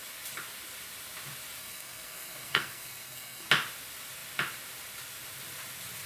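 Knife chopping garlic on a plastic cutting board: a few sharp, irregular taps of the blade on the board, two faint ones under half a second in, then three louder ones roughly a second apart.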